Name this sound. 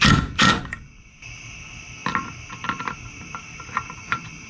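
engine parts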